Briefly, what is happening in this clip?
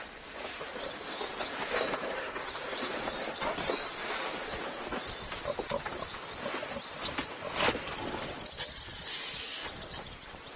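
Insects calling steadily in a continuous high-pitched buzz, with a few faint clicks.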